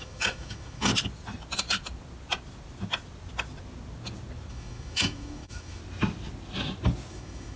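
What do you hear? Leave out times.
Irregular sharp metal clicks and clinks from the cast-iron parts of a Stanley No. 5 bench plane being handled and fitted together.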